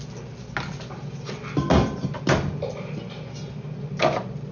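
Four sharp clicks and knocks, the loudest about one and a half seconds in, from a clear plastic clamshell food container and a kitchen knife being handled and set down on the counter.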